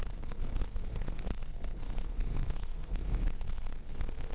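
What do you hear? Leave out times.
Steady road and wind noise of a car driving at highway speed, heaviest in the low end.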